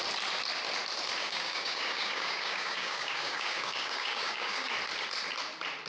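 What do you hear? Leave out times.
Audience applauding.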